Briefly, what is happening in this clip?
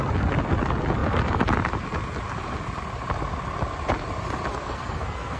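Wind buffeting the microphone on a moving motorcycle, over the bike's engine and road noise.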